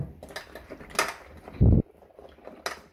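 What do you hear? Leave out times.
Clinks and knocks of a stainless steel bowl and vegetables being handled in a kitchen sink.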